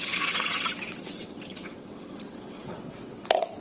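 Whole milk pouring from a plastic measuring jug into a stainless steel saucepan, loudest in the first second and then quieter and steady. A light knock comes near the end.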